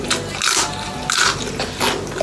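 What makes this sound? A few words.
chewing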